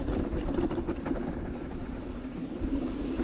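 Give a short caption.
Mountain bike riding fast down a rough trail: a steady rumble of tyres and wind, with quick rattles and knocks from the bike over the bumps.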